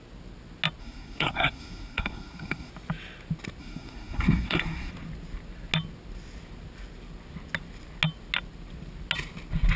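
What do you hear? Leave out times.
Snowboard bindings being handled and strapped in.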